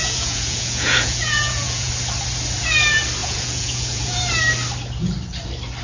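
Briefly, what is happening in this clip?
Cats meowing repeatedly, a string of short calls that bend in pitch.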